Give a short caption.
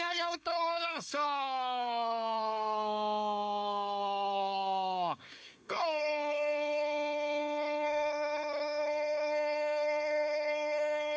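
Football commentator's voice: a rapid excited call.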